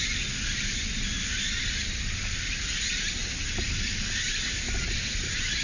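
Outdoor ambience: a steady high-pitched hiss that swells and fades about twice a second, over a low rumble.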